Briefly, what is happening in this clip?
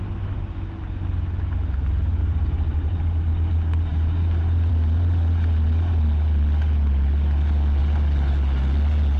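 Diesel engine of a loaded Hino coal dump truck running heavily as it climbs past on a muddy haul road.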